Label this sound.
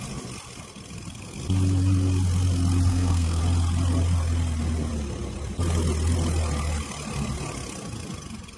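lawn mower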